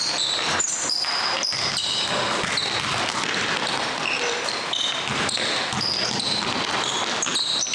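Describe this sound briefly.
Basketball game on a gym floor: the ball bounces in repeated sharp thuds as it is dribbled, and many short high sneaker squeaks come from players running and cutting on the court.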